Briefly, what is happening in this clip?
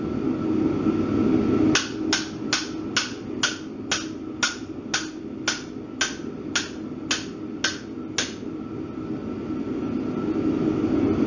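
A hand hammer striking a slitting chisel into a red-hot steel bar on an anvil, in three runs of sharp ringing blows with pauses between them.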